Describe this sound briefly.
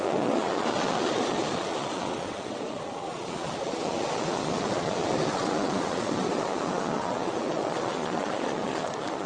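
Ocean surf breaking and washing up on a beach: a steady rushing wash that swells and eases, with wind buffeting the microphone.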